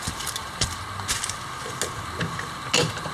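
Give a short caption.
A bent metal bearing bracket being fitted against a mounting plate.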